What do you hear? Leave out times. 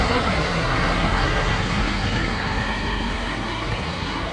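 A highway coach pulling away and driving off.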